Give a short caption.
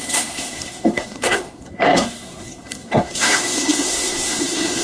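Scattered small clicks and knocks from a child handling and eating a cake pop.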